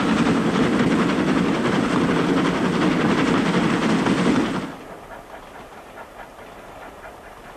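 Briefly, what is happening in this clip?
Steam locomotive on the move, its exhaust beating in a rapid, even rhythm.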